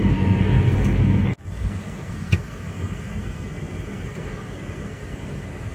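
Road and engine noise inside a Toyota Calya's cabin at highway speed, a loud steady low hum. A little under one and a half seconds in it cuts to much quieter cabin noise as the car rolls slowly, with a single click about a second later.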